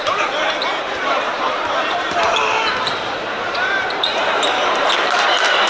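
Basketball dribbled on a hardwood court, with the chatter of many voices echoing in an arena. A run of sharp knocks near the end.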